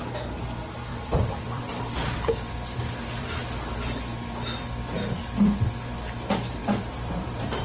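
Kitchen knife and gloved hands working fish fillets on a wooden cutting board while cutting mullet for sashimi: scattered knocks and taps, the loudest about five and a half seconds in, over a steady low hum.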